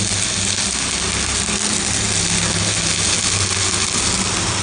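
Chopped green beans and onion sizzling steadily in oil in a steel kadai, with a few light clicks of a metal spatula against the pan. The beans are being sautéed so they cook through and lose their raw taste.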